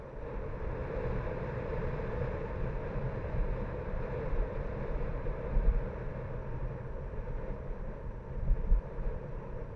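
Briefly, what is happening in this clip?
Wind buffeting a bicycle-mounted camera's microphone while riding, with tyres rumbling over rough pavement and a few low jolts from bumps.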